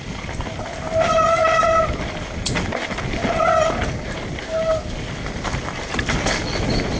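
Mountain bike rolling down a rough dirt trail: steady tyre and wind rumble with rattles and knocks from the bike. Three short high squeals about one and a half, three and a half and four and a half seconds in, the first the longest, typical of disc brakes being applied.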